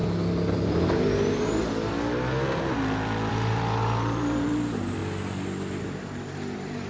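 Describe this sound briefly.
Drag-racing cars' engines revving and accelerating hard, the pitch climbing again and again as they pull through the gears.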